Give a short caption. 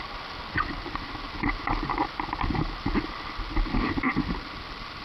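Muffled rush of white-water river around a bodyboard, with scattered knocks and splashes as it tumbles through the rapids.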